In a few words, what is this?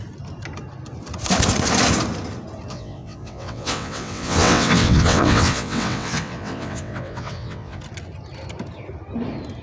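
pigeon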